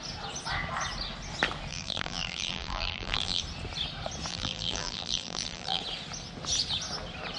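Several small birds chirping and singing, with a person's footsteps on asphalt.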